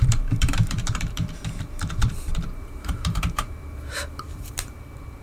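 Typing on a computer keyboard: a quick run of keystrokes, thinning after about three and a half seconds to a few single clicks.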